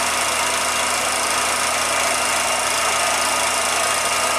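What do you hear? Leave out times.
Steady, even hiss with a faint constant hum under it, unchanging throughout and with no separate events.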